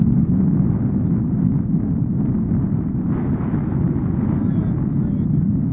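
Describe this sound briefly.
Airflow buffeting an action camera's microphone in paraglider flight.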